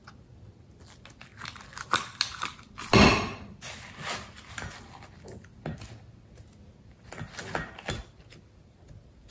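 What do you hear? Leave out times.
Sticky crackling and crunching of slime and foam beads as a slime-coated clay board is pressed onto foam beads and glitter in a glass tray, in several short irregular bursts.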